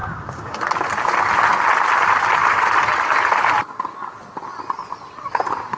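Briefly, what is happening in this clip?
Tennis rallies on a hard court: sharp pops of racket strings striking the ball and the ball bouncing, with murmuring crowd voices.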